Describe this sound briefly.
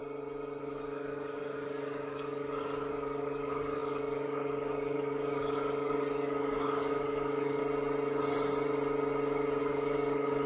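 A steady low-pitched electrical or mechanical hum with overtones, growing slightly louder.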